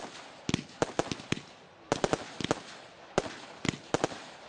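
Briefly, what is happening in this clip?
A Z39 consumer fireworks cake of about 200 grams firing shot after shot.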